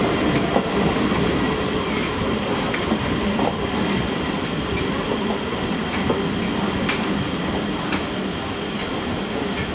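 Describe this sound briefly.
Three-phase MEMU electric train running close alongside on the next track: its traction motors whine, with several tones sliding down in pitch, while the wheels click over rail joints and give brief high squeals.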